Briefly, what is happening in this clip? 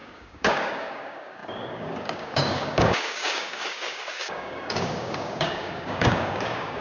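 Skateboard wheels rolling over ramps, broken by sharp clacks of the board popping and landing several times.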